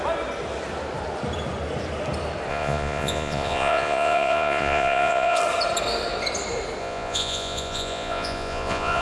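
Basketball game sound in a large hall: a ball bouncing on the hardwood court, short shoe squeaks and players' and spectators' voices. A steady held tone sounds for about a second and a half about four seconds in.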